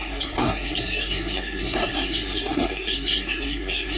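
Northern bobwhite (Virginia quail) chicks peeping faintly, many short high chirps in quick succession, over a faint steady hum; a single soft tap about half a second in.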